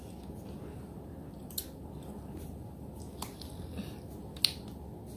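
Chewing a mouthful of salad, with a few sharp clicks of a metal fork against a glass bowl.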